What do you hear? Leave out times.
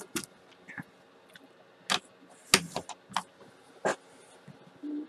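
Scattered sharp clicks and clacks of hard plastic craft tools being handled and set down on a cutting mat, as a clear acrylic stamp block with its stamp is picked up and put away.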